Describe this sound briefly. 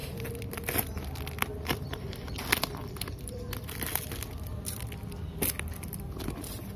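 Plastic parcel wrapping crinkling and crackling as it is handled and cut open with scissors. Scattered sharp clicks and snips run through it.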